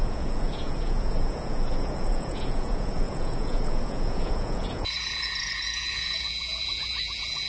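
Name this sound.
birds and insects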